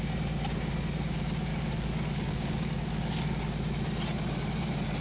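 Truck engine running steadily at an even pitch, heard from inside the cab.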